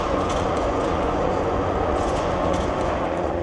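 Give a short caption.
Seismic shake table driving a steel-frame building model through a simulated magnitude 9 earthquake: a loud, steady mechanical rumble with whining tones and scattered rattling clicks.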